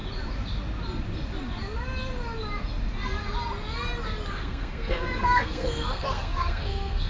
新瓦屋客家文化保存區, Zhubei City - Taiwan traditional building preservation area
Taiwan traditional building preservation area, Traffic sound, sound of the birds, Child